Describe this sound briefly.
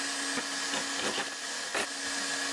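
A steady mechanical hum with a few steady tones in it, like a workshop machine running. A few light knocks and clicks are scattered through it.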